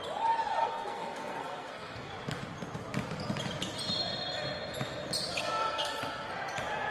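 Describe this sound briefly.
Live sound of a basketball game in a gym: the ball bouncing on the hardwood court, sneakers squeaking, and background voices of players and spectators.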